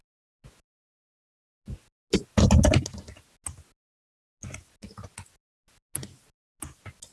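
Typing on a computer keyboard: a quick burst of keystrokes about two and a half seconds in, then scattered faint key taps.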